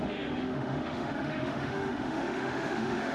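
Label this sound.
race car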